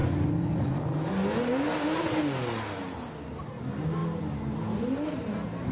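Sports car engines revving hard as they drive past. The pitch climbs to a peak about two seconds in and falls away, and a shorter rev rises and drops near the end.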